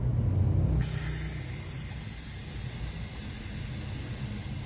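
Steady hiss of pressurized gas venting from an air-conditioner refrigerant line through a manifold gauge hose. It starts suddenly about a second in. The line is being blown down to see how much compressor oil comes out, and it shows the oil is still a little low.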